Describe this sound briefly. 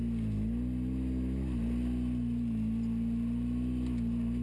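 Polaris RZR 800 side-by-side's twin-cylinder engine running steadily under throttle on a dirt trail, heard from inside the cab, with a few brief dips in revs.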